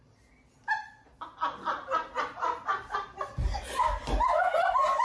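A small group laughing, beginning about half a second in with a quick run of ha-ha pulses, then louder overlapping laughter from several people, with a few low thumps midway.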